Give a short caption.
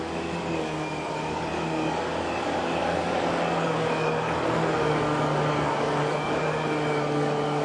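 2000 Kenmore Progressive canister vacuum with its Panasonic-built motor running at full power, its power nozzle worked back and forth over carpet. A steady whine and rush of air with several tones that waver slightly in pitch.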